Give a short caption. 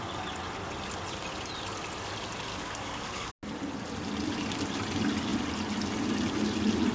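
Small garden fountain running, its water spilling steadily into the basin with a continuous trickling splash.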